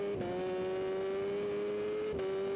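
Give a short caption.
A BMW S1000RR's inline-four engine racing on track, heard from a camera on the bike. It is held low through a corner with two brief dips.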